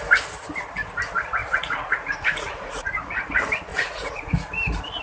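Small birds chirping in quick, repeated short notes, with scattered soft clicks from chewing and eating by hand.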